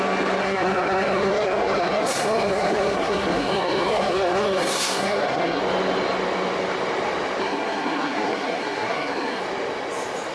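A Freightliner Class 66 diesel locomotive passes close by with its two-stroke V12 engine running; the engine tone fades after about six seconds as the train of hopper wagons rumbles past over the rails. There are two brief high-pitched squeaks, about two and five seconds in.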